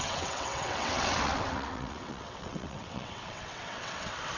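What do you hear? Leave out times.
Heavy diesel trucks and lorries driving past one after another on a highway, engines running and tyres droning, the sound swelling and fading with each pass.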